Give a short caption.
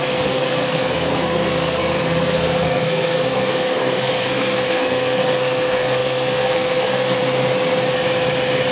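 Vacuum cleaner with a brush nozzle running steadily: a rushing air noise with a constant hum and a thin high whine over it.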